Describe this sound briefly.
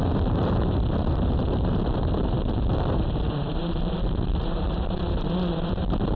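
Blade 350 QX quadcopter's electric motors and propellers buzzing steadily and loudly, heard close up through the drone's own camera.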